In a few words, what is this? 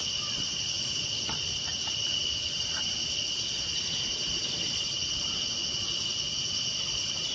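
crickets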